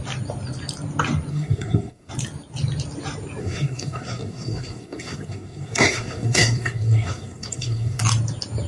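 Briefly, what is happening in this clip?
A metal spoon and fork clink and scrape against a plate and bowl, with quiet chewing, during a meal of noodles and rice.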